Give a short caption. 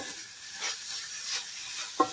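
Wooden spatula stirring and scraping chopped spinach frying in oil in an aluminium pot, the spinach sizzling and the spatula clicking and knocking against the pot.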